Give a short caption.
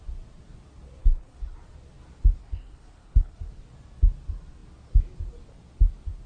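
A heartbeat-like soundtrack pulse.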